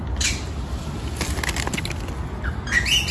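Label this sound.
outdoor ambience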